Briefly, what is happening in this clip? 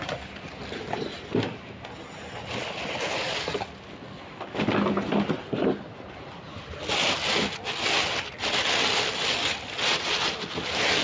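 Paper shopping bags rustling and crinkling as they are handled, with light knocks and bumps.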